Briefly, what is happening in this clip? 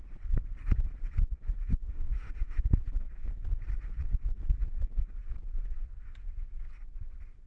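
Bumping and rubbing noise from a GoPro camera strapped to a moving dog's harness.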